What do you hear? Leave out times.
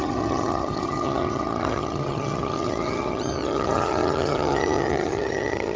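Small propeller airplane's engine droning as it flies overhead, rising and falling in pitch and loudness as it manoeuvres.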